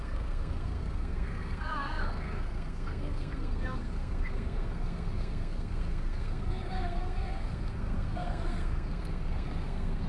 in the Park, Traffic Sound
Sony PCM D50+ Soundman OKM II
Yilan County, Taiwan, July 2014